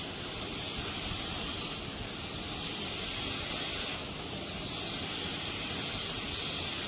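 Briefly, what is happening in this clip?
Wool yarn being drawn through jute cloth with a needle in cross-stitch.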